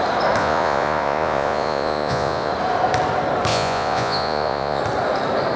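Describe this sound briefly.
Gym ambience during a basketball free throw: a steady murmur of voices from players and spectators, with a few sharp knocks of a basketball bounced on the hardwood floor and brief high squeaks of sneakers.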